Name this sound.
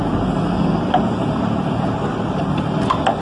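computer case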